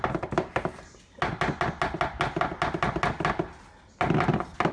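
Potato masher pounding overripe bananas in a bowl: a fast run of sharp knocks, about six a second, in three spells broken by short pauses about half a second in and near three and a half seconds in.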